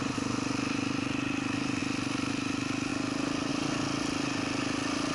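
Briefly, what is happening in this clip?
Yamaha motocross bike's engine running steadily at low revs while ridden slowly.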